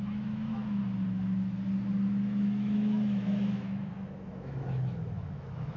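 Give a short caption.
A motor vehicle's engine running close by.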